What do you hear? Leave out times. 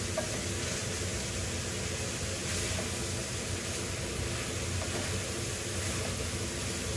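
Sliced bitter melon and ground beef sizzling steadily in a frying pan, with scattered light scrapes and taps of a wooden spatula stirring them.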